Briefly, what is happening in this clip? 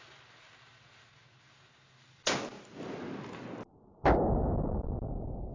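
Lit fuse of a homemade firecracker bomb, the powder of three crackers packed in a paper tube, fizzing faintly.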